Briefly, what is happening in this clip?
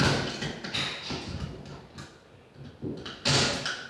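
Knocks and scraping from a screwdriver working at a metal electrical box set in a plaster wall, with wires rustling.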